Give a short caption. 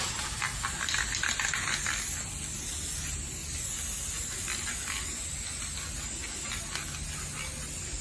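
Aerosol spray paint can hissing faintly in short sprays close to the painting surface.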